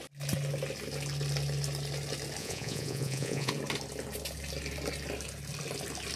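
Rice starch water pouring off a pot of freshly boiled rice into a metal basin, a steady splashing stream as the rice is drained. The sound drops out briefly about half a second in, then runs on evenly.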